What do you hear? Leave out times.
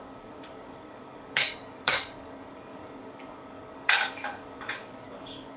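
Hammer blows on a hand-held chisel set into red-hot steel on an anvil. About a dozen sharp ringing strikes come mostly in pairs with pauses between, and end in a quick cluster of lighter taps.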